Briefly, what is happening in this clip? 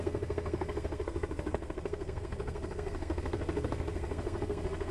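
A light two-bladed helicopter hovering close by: a steady, rapid rotor beat with a thin high whine over it.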